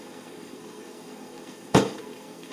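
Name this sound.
thump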